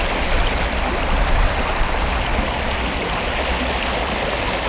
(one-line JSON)
{"title": "Wuhleteich, Berlin - river Wuhle flow", "date": "2018-03-09 17:00:00", "description": "river Wuhle water flow, near pond (Wuhleteich)\n(SD702, SL502 ORTF)", "latitude": "52.53", "longitude": "13.58", "altitude": "45", "timezone": "Europe/Berlin"}